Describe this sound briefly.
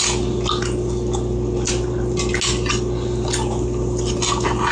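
Eating sounds.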